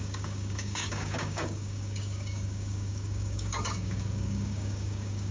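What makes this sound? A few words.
spatula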